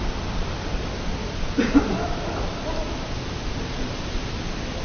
Lipa, Lipa, Polska - Ruiny Zamku w Lipie - Dźwięk zastygły w czasie.
Projekt „Dźwięk zastygły w czasie” jest twórczym poszukiwaniem w muzyce narzędzi do wydobycia i zmaterializowania dźwięku zaklętego w historii, krajobrazie, architekturze piastowskich zamków Dolnego Śląska.Projekt dofinansowany ze środków Ministerstwa Kultury i Dziedzictwa Narodowego.